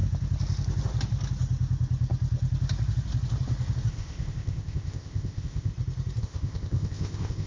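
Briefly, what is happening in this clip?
Polaris RZR XP 1000's twin-cylinder engine running low and steady under load as the side-by-side crawls up a steep rocky climb.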